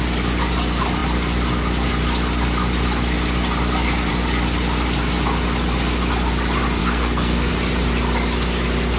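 Aquarium water bubbling and trickling steadily from a rising stream of air bubbles, over a constant low hum from the tank's pump.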